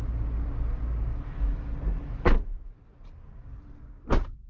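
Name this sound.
car door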